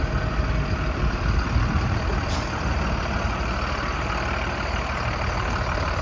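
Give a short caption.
2006 Freightliner flatbed truck's diesel engine idling steadily, with a few brief sharp sounds over the top.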